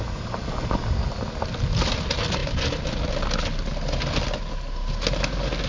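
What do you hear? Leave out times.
A car driving on a dirt road: a steady low engine and tyre rumble with many short knocks and rattles from the rough surface.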